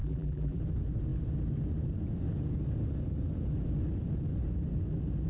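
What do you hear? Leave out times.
Steady loud rumble of a Boeing 747-400 airliner heard inside the passenger cabin: jet engine and airflow noise, deep and even, with no changes.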